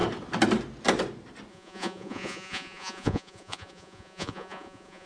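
Car hood being released and raised: clunks and knocks from the hood latch and sheet-metal hood in the first second or so, a single sharp knock about three seconds in, then a few light clicks.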